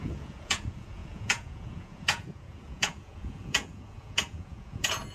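Sharp clicks repeating evenly, about one every three quarters of a second, over a low engine rumble, ending in a quick cluster of clicks with a brief ringing.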